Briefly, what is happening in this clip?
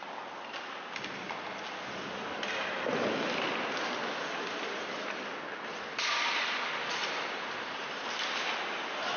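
Ice hockey play on the rink: skates scraping the ice.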